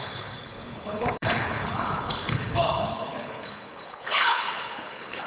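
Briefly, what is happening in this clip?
Basketball game in a sports hall: the ball bouncing and dribbling on the wooden court amid players' and spectators' shouts and calls, all echoing in the large hall.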